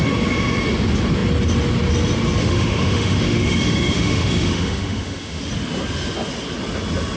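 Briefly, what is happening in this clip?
Electric passenger trains at a station.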